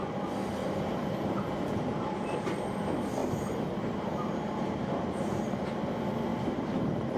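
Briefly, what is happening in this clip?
Running noise of a JR East Joban Line train heard from inside the passenger car as it pulls out of the station and gathers speed: a steady rumble of wheels on rail with a faint hum from the running gear and a few light clicks.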